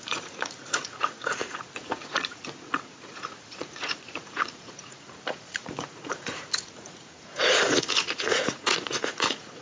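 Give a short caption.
A person chewing and crunching crisp food close to the microphone.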